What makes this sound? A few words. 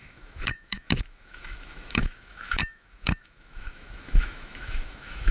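footsteps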